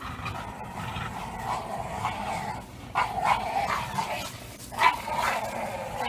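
Two small dogs growling at each other, with a few short, sharp yips about three seconds in and again about five seconds in.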